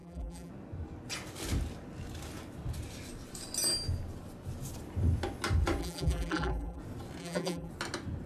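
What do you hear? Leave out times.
Metal clicks, knocks and rattles from an oil burner's sheet-metal housing and hinged igniter cover being handled and opened.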